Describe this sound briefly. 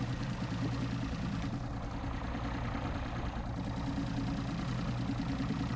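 Mercury Optimax 200 HP V6 two-stroke outboard running steadily at cruising speed, a constant low drone under an even rush of wind and water past the hull.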